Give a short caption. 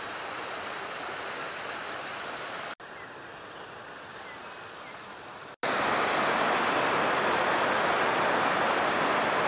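Steady rush of flowing water.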